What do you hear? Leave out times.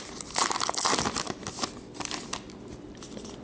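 A foil-lined trading-card pack wrapper being torn open and crinkled as the cards are pulled out.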